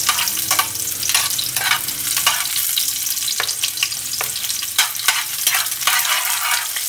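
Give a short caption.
Garlic and onion frying in hot oil in a stainless steel pan.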